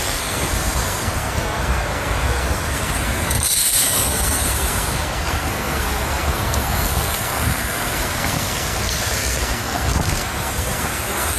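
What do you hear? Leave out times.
Steady low outdoor street rumble with a hiss over it, broken by three brief sharp sounds.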